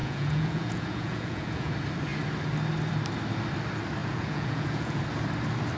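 Road cars driving past: a steady low rumble with a low engine hum.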